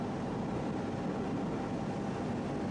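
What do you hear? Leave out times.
JR East 701 series electric train heard from inside the passenger car, running at a steady speed: an even rumble of wheels on rail with a few steady tones on top.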